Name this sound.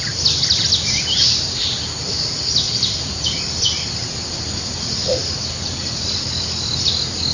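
outdoor ambience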